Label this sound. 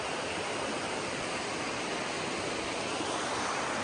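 river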